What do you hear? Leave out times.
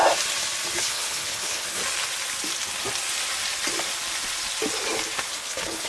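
Food frying and sizzling in a pan while it is stirred, with knocks and scrapes of the stirring spoon against the pan.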